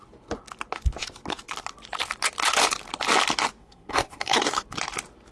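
Foil wrapper of a Prizm basketball trading-card pack crinkling and tearing as it is ripped open by hand, a run of sharp crackles that is loudest about two and a half to three and a half seconds in.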